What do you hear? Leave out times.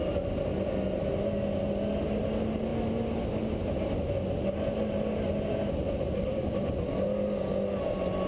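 Peugeot rally car's engine running hard on a twisty road, its note climbing and dropping in steps as it accelerates, shifts gear and lifts for the bends.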